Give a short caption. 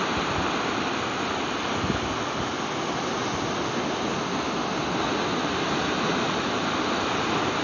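Ocean surf breaking on the beach below: a steady rushing wash of waves, with wind gusting on the microphone.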